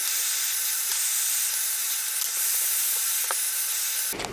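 Hot-air heat gun blowing a steady hiss of air onto heat-shrink butt splices on a red wire, shrinking them. Two faint clicks come partway through, and the hiss stops shortly before the end.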